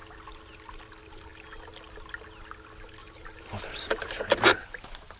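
A steady electric hum from a bow-mounted trolling motor, several even tones together, cuts off about three and a half seconds in. Then comes a short cluster of knocks and handling sounds on the boat, over faint water lapping at the hull.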